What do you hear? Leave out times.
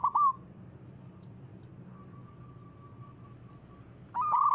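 Zebra dove (perkutut) cooing.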